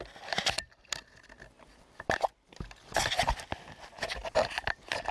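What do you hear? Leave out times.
Uneven scraping, rustling and clattering close to the microphone as a rider climbs onto a downhill mountain bike and rolls off along a dirt trail, with brief lulls between the bursts. Heard through a helmet camera, so clothing and handling noise dominate.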